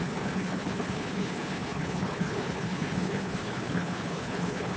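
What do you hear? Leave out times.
Gas-fired glory hole and furnace blowers in a glassblowing shop running with a steady hum and rushing hiss, while glass is reheated in the glory hole.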